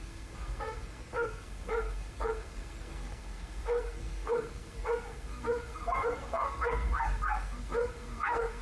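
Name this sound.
dog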